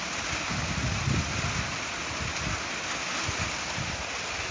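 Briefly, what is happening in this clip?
A steady hiss of falling water.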